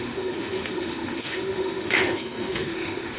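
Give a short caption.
Paper tape being pulled off its roll and wrapped around rolled newspaper: faint rustling with a few sharp crackles.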